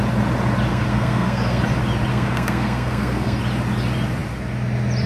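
Steady low hum over a background of road traffic, with a few short bird chirps scattered through.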